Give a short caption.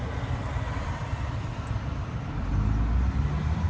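Hino J08E diesel engine running.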